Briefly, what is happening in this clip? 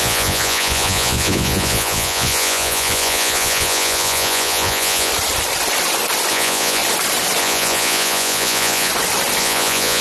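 Torrential rain: a steady hiss of a heavy downpour hitting the ground, plants and puddles, with water pouring off a roof edge. A few brief low thumps stand out above it.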